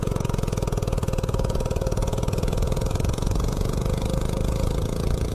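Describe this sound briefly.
A 179cc single-cylinder snowblower engine on a Coleman CC100X mini bike, running with no exhaust pipe, pulls hard as the bike accelerates from a standstill toward 30 mph.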